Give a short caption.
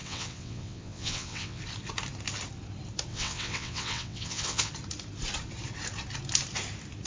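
Slime mixed with crushed lipstick and glitter eyeshadow being kneaded, folded and stretched by hand: a continuous run of irregular sticky pops, crackles and squishes as it is pressed and pulled apart.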